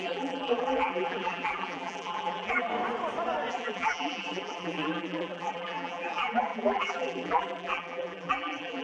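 Dogs yipping and whining over a steady hubbub of crowd chatter, with many short high calls throughout.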